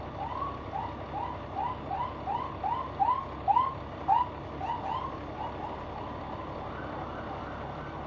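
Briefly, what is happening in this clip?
The Caterpillar C9 diesel of a Neoplan AN459 articulated transit bus running steadily, heard from on board.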